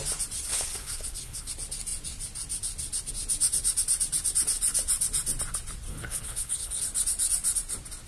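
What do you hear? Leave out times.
Brown felt-tip pen scribbling on card paper, rapid back-and-forth colouring strokes in bursts with short pauses.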